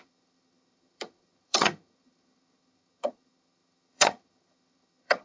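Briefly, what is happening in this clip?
Small magnetic balls clicking and snapping together as ball-built walls are set in place.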